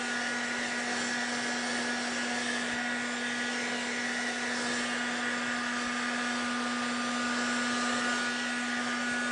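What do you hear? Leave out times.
Handheld electric dryer running steadily, a motor hum with rushing air, blowing over wet acrylic paint to dry it.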